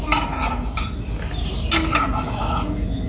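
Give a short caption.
A metal spoon clinking and scraping against a measuring jug and a metal muffin tin as egg mixture is spooned into the cups.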